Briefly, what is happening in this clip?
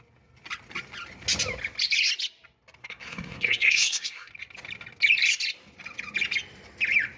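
A group of budgerigars calling in repeated bursts of high chatter.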